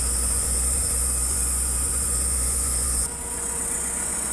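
Off-road vehicle engine idling close by, a steady low drone that drops suddenly in level a little over three seconds in.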